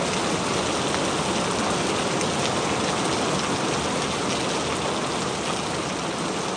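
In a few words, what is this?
rain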